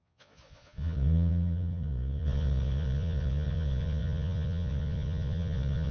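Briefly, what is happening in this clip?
BMW M235i's turbocharged 3.0-litre inline-six running straight-piped, with no exhaust from the downpipe back, heard from inside the cabin while driving.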